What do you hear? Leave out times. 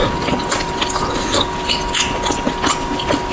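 Close-up chewing of a mouthful of deep-dish pizza: faint, irregular mouth clicks as the crust and toppings are chewed.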